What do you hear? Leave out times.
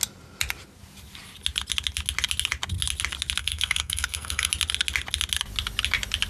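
Typing on a Neo65 mechanical keyboard with a carbon-fibre plate, no case foam, lubed and filmed Nixie switches and GMK ABS keycaps.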